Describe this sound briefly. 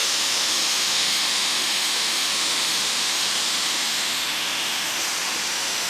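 Waterfall rushing.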